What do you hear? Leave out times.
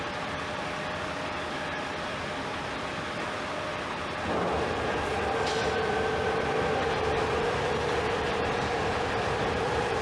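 Municipal tanker truck running steadily.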